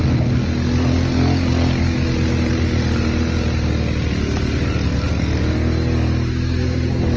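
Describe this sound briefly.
ATV engine running loud, its revs rising and falling again and again as the throttle is worked.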